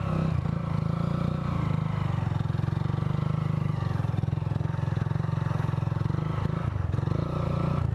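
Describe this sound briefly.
Motorcycle engine running under way, heard close up from the fuel tank.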